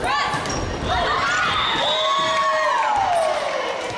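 Women volleyball players shouting in a gym hall. Short calls come first, then several voices shout and cheer together for about three seconds as the rally ends, with one long cry sliding down in pitch near the end.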